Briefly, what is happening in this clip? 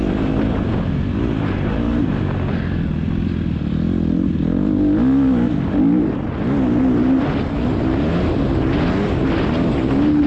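Motocross bike engine being ridden hard, its revs climbing and falling over and over as the rider works the throttle and gears around the dirt track, heard up close from on the bike.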